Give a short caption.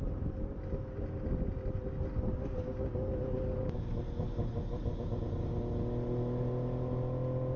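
Tuk-tuk's small engine running hard at road speed, heard from inside the open cab; its note rises slowly and jumps in pitch a couple of times along the way.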